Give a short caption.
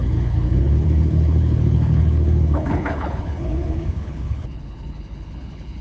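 Engines of bridge-erection boats and military vehicles running with a loud low rumble.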